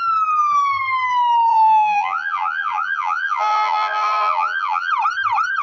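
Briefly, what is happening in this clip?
Brush truck's siren going out on a call: a slow rising-and-falling wail.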